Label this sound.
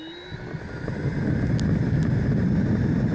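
model jet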